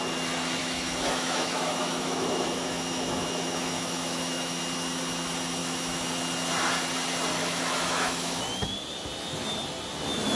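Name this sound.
pressure washer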